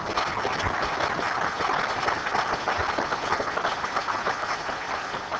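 Audience applauding, starting abruptly and tailing off slightly near the end.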